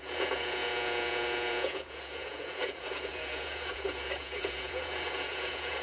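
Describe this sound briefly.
Sony ICF-C111 clock radio's speaker giving AM-band static and hiss while the tuning dial is turned between stations.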